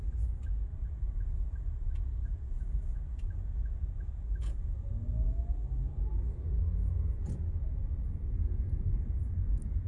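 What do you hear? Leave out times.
Steady low rumble of a car driving slowly, with engine and road noise heard from inside the cabin.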